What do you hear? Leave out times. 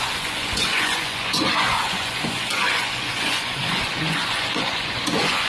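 Chicken gizzard adobo sizzling in a pan as the last of its sauce cooks off.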